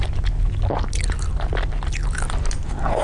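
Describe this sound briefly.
Close-miked eating.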